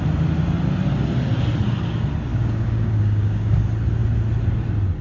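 Opel Frontera engine running at high revs under load while the SUV is stuck in bog mud, the note holding steady and easing off near the end.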